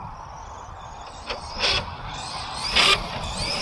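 Losi LST 3XLE brushless RC monster truck running on grass, with short rasping scuffs about two seconds in and again about three seconds in: the body rubbing on its big tyres. A low steady rumble runs underneath.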